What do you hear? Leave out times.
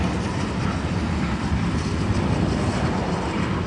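Steam locomotives Ka 942 and Wab 794 working a train past, heard through a steady rushing noise that rises and falls a little.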